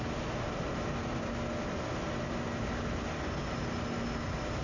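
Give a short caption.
Steady din of a machine shop floor with automated CNC lathes running.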